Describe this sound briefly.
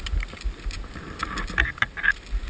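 Footsteps crunching in snow and bare twigs scraping against clothing and gear, in irregular rustling bursts, over a low rumble of wind on the microphone.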